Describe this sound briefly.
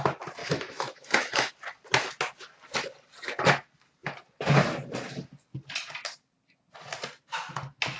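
Irregular rustling, crinkling and tearing of card packaging as a hockey card box is opened and its packs are taken out and handled. Scattered short clicks and scrapes of cardboard and cards run through it.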